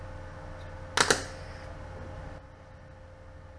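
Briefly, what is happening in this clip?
MIG 250 welder arc laying a bead on 3/8-inch steel.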